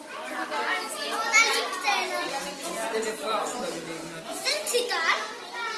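Overlapping children's voices chattering and calling out, with two sharper calls about one and a half seconds in and again near the end.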